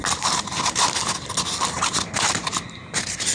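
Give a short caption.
Crinkling and irregular clicking of paper sticker sheets and their packaging being handled close to the microphone.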